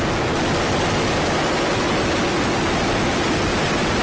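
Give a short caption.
Continuous heavy machine-gun fire, dense and unbroken apart from two brief cuts.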